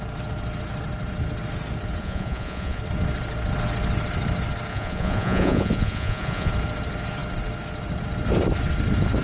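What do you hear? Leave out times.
Tractor engine running steadily with a PTO-driven potato ridge former at work: a low rumble under a steady whine.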